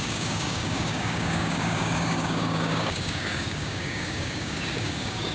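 A motor vehicle's engine hum grows louder over steady outdoor background noise, then cuts off abruptly a little past halfway, leaving only the quieter outdoor background.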